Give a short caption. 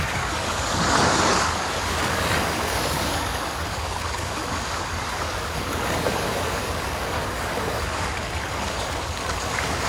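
Waves breaking and washing on the shore.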